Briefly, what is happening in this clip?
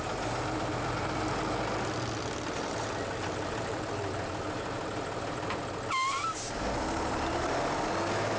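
Tatra 8x8 trial truck's diesel engine revving hard under load as it works through a mud pit, its pitch rising and falling repeatedly.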